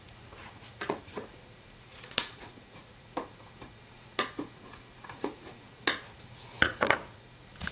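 Screwdriver working out the mounting screws of a small subwoofer driver. About ten sharp clicks and scrapes come at irregular intervals as the screws turn and the speaker is handled, over a low steady hum.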